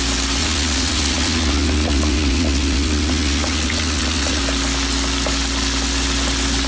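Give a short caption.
Food frying in a pan: a steady sizzle with faint scattered pops, over a steady low hum.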